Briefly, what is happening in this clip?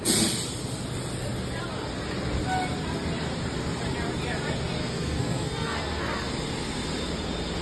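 Diesel engine of a large vehicle idling steadily.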